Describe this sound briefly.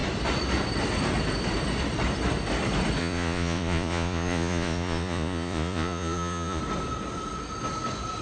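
R142 subway train moving along the elevated tracks.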